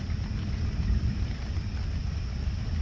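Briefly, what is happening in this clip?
Distant thunder rumbling low and continuously under a steady hiss, with no single sharp crack.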